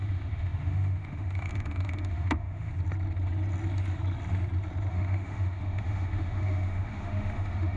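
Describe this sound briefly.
Steady low rumble of a bicycle riding on city asphalt, heard through a handlebar-mounted camera: wind on the microphone and the knobby front tyre rolling.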